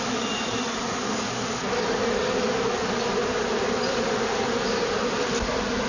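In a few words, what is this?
hum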